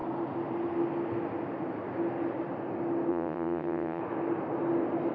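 Distant jet airliner engines at takeoff thrust: a steady roar with a held hum-like tone running through it, swelling a little in the last couple of seconds.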